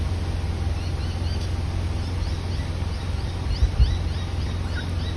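Bush ambience: small birds calling in short, quick upward-sliding chirps, over a steady low rumble, with two dull thumps a little past three and a half seconds in.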